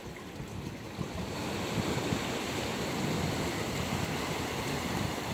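Sea waves washing in over seaweed-covered shore rocks and draining between them: a steady rush of surf that swells after about a second and a half.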